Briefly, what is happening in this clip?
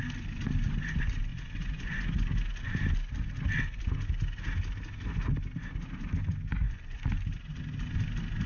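A vehicle engine running steadily, with many short knocks and rattles throughout.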